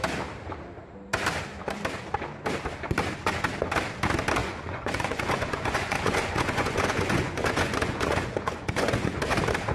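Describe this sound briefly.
Firecrackers packed in a burning effigy going off in a fast, irregular string of loud bangs and crackles.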